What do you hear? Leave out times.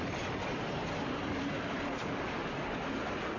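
Ex-South Australian Railways Brill railcar No. 60 and its trailer car running past on the track. The engine and wheel noise grows louder as it approaches, is loudest as it passes close by.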